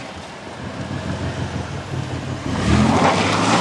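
Minivan engine pulling in reverse through mud. About three seconds in it revs up and a loud rush of spinning tyres and thrown mud spray comes in.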